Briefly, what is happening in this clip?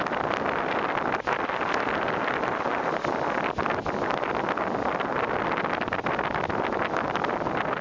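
Steady wind blowing across the microphone, an even rushing noise with no break.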